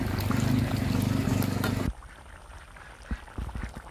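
Fish curry bubbling hard in a clay pot, with curry poured back from a ladle into the pot. About two seconds in the sound cuts off suddenly, leaving a much quieter background with a few light knocks.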